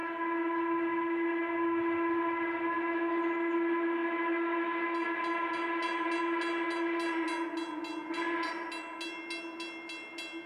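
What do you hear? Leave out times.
Steam locomotive whistle of C&O-built 2-6-6-2 Mallet #1309, blown in long steady blasts for a grade crossing as the engine approaches.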